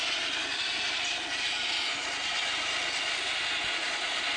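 Bigjigs wooden toy train, locomotive and carriages, rolling steadily along plastic track, its wheels making a continuous rolling rattle.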